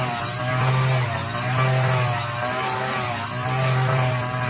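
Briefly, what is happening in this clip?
Brush cutter engine running at high speed, its pitch wavering up and down as the load changes while it cuts thick, tall grass.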